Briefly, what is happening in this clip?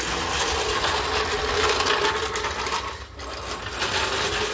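Steel floor jack rolled across concrete on its casters.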